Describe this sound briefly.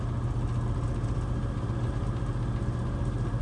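Light aircraft's piston engine and propeller running at low power on the ground, a steady drone heard from inside the cockpit.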